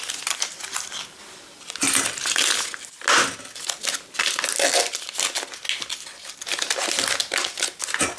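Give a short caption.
Plastic film and wrapper of a tofu pack being torn open and crinkled by hand.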